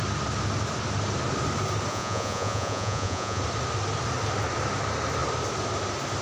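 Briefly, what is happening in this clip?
Steady low rumble and rushing air noise with a constant high whine: a ceiling fan running, its airflow buffeting the phone's microphone.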